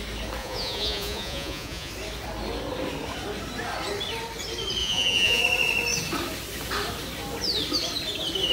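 Ducklings calling: a few short falling peeps and longer high trilled calls, each about a second long, one near the middle and one near the end.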